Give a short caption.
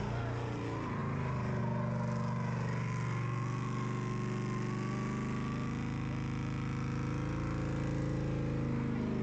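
Car engine revving and running.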